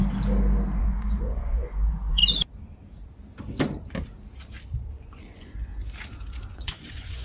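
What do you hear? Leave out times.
Scissors snipping mint stems from a potted plant, with leaves rustling.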